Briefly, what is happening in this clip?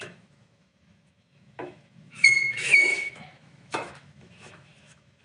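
Two strokes of a Melbourne Tool Company block plane shaving end grain, each a hissing scrape with a high tone sounding through it. Short sharp knocks come between the strokes and just after them.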